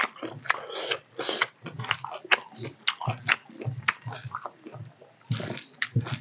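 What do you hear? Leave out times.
Close-up chewing of a mouthful of rice and fish curry: a quick, irregular run of wet smacks and clicks.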